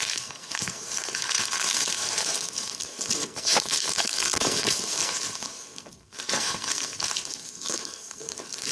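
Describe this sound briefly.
Plastic Priority Mail shipping envelope crinkling and crackling as it is handled and pulled open, in uneven spells of louder and quieter rustling.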